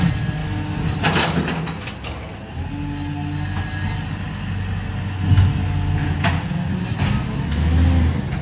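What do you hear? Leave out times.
Automated side-loader garbage truck's diesel engine running as it collects wheelie bins, with its hydraulic lifting arm working.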